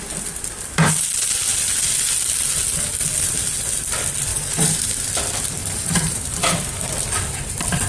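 Egg-and-milk-soaked bread slices sizzling on a flat dosa griddle as they are turned over with a steel spatula. There is a sharp tap about half a second in, after which the sizzle is louder. Scattered scrapes and taps of the spatula on the pan follow.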